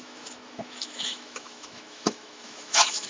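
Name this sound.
packing paper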